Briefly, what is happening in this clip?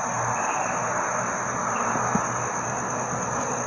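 Steady high-pitched chorus of crickets at night, over a constant background hiss.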